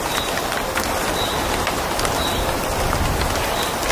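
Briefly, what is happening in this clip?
Steady rain falling on tent canvas, with scattered sharp drops.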